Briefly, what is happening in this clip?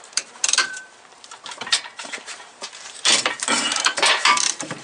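Hand ratchet wrench clicking as it backs a bolt out of an engine mount.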